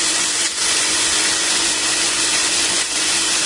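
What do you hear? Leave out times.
Marinated chicken pieces sizzling in a hot stainless steel pan.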